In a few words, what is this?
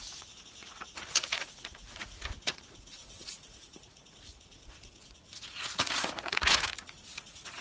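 paper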